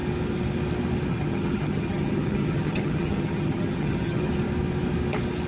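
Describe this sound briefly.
Light rain falling, with scattered drops ticking sharply close by, over a steady low hum.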